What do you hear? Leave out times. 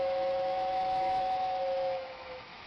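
A 1960s Modern Toys battery-operated tin showboat toy running: a few clicks.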